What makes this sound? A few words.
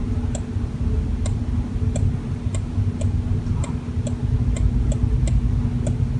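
computer mouse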